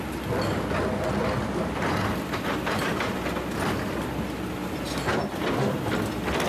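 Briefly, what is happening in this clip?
Kobelco excavator's diesel engine running under load, with repeated knocks, clanks and scraping as the steel bucket pushes a large boulder against rock and soil.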